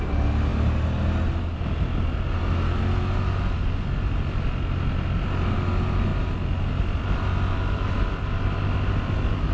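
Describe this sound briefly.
Honda NC750X parallel-twin engine under way, its pitch climbing several times under acceleration and dropping back between bends, over steady wind rush at riding speed.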